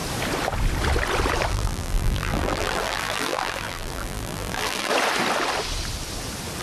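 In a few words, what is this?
ocean waves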